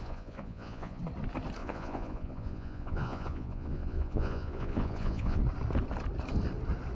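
Mountain bike riding down a dirt trail: wind rushing over the microphone and the tyres rumbling over the ground, with frequent short knocks and rattles as the bike goes over bumps.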